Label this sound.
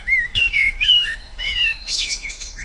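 bird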